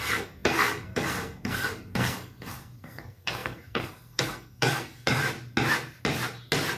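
Spatula scraped over wet primer on a cotton canvas stretched on a wooden board, in short repeated pressing strokes, about two a second, working the primer into the cloth.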